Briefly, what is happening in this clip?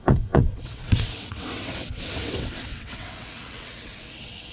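Handling noises on a 2024 Changan CS75 Plus's door trim.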